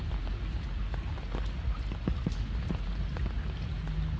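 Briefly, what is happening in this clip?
Steady rain falling, with scattered sharp drip and drop hits.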